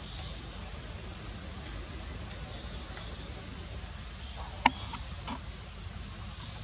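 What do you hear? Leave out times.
Insects making a steady high-pitched drone on two close pitches, with a few faint sharp clicks.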